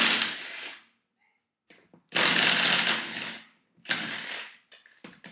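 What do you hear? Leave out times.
Handheld power tool driving a 3/4-inch socket, spinning a car's lug nuts off the wheel studs in six bursts.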